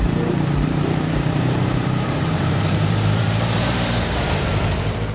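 Engine running steadily inside a classic car's cabin as it drives along, with road and wind noise. The sound cuts off suddenly at the end.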